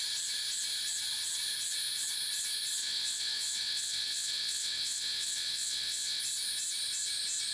油茶園, 魚池鄉五城村, Nantou County - Cicada and Bird sounds
Cicada sounds, Bird sounds, In the morning
Zoom H2n MS+XY
Yuchi Township, 華龍巷43號, 8 June 2016